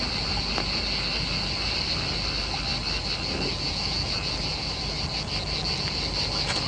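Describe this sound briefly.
Frogs and insects calling together in a steady chorus, a high, rapidly pulsing trill that carries on without a break.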